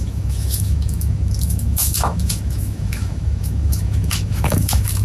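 Small plastic spider vial and deli pots being handled and opened, a few light clicks and scrapes of plastic over a low steady hum.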